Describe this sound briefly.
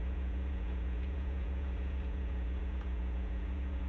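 Steady electric hum of a small desk fan running.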